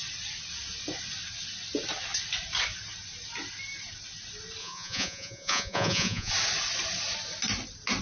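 Shrimp frying in a pan of margarine and Sprite, with a steady sizzle that slowly fades. A metal spatula scrapes and knocks against the pan as it stirs, and the knocks come faster and louder in the last few seconds.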